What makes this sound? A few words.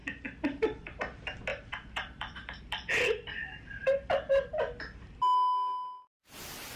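sound effect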